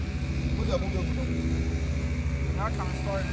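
A steady low engine hum, with a person's voice coming in faintly about half a second in and again near the end.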